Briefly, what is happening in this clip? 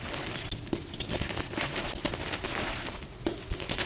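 Dyed gym chalk blocks squeezed and crumbled in bare hands: dense, irregular crunching made of many small sharp cracks as the blocks break apart and the powder pours.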